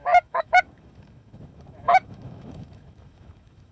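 Goose honks: three short, loud honks in quick succession in the first second, then one more about two seconds in.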